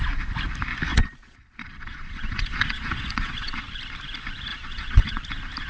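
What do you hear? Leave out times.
Handling noise on the camera.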